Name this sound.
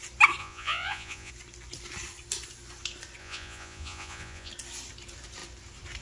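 puppy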